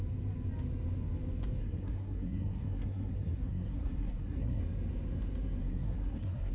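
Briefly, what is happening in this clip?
Cabin sound of an Airbus A320neo with CFM LEAP-1A engines as thrust is brought up for takeoff: a loud steady rumble.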